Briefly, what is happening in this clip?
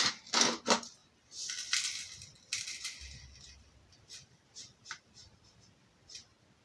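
Dry ingredients going into a glass mixing bowl.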